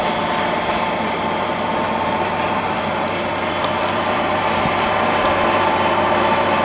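Railway rotary snow plough running steadily as it clears the track and throws snow, a continuous mechanical drone with a few sharp clicks; it grows a little louder in the second half.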